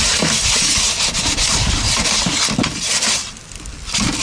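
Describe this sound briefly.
Metal pizza peels scraping and rubbing against the pizza stone and the oven mouth as the pizza is slid, turned and lifted: a long run of irregular short scrapes and knocks.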